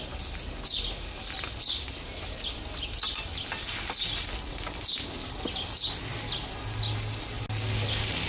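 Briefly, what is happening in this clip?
Sausages sizzling in a frying pan over a small wood fire.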